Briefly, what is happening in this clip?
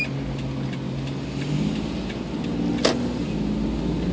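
Car engine and road noise heard from inside the cabin as the car drives along.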